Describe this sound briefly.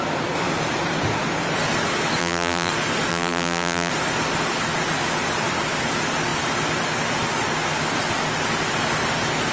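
Steady rushing noise with no distinct events.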